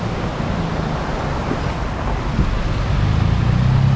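Chevy Colorado ZR2 pickup creeping along a gravel trail, heard from the cab: a low engine hum under a steady rush of tyre and road noise, the hum getting louder near the end.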